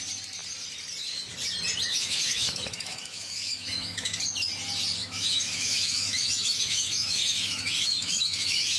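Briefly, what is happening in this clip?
A flock of caged lovebirds chattering and chirping together in a dense, continuous high-pitched din over a low steady hum.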